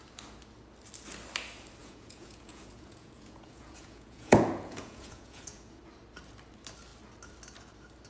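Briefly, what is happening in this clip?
Plastic cling wrap being handled and pressed over a stainless steel bowl, with crinkling rustles and scattered knocks.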